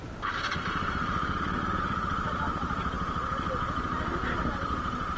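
Motorcycle engine idling steadily, with a steady high whine joining in just under half a second in.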